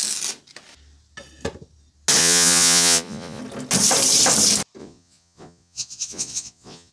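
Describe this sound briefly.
Wet abrasive rubbing on a carbon-steel yanagiba sashimi knife blade and a whetstone.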